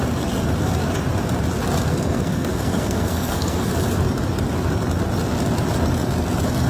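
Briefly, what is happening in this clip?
Tunnel boring machine grinding through the last of the rock face from behind, a loud steady rumble that does not let up, with water from the hoses spraying onto the rock.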